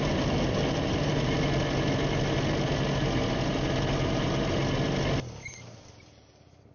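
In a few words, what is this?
truck engine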